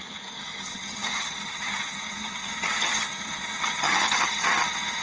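Spirit box sweeping through radio stations: a steady hiss of choppy static, with louder bursts of noise about a second in, around three seconds and around four seconds.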